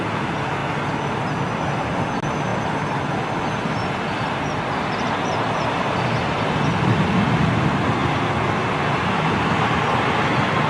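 Boeing 777's twin jet engines at takeoff thrust as it climbs out, a steady roar that grows louder over the second half as the airliner comes toward and over the listener.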